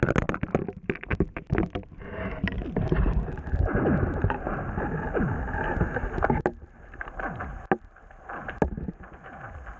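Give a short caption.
Muffled water sloshing and gurgling picked up by an underwater camera beneath the ice.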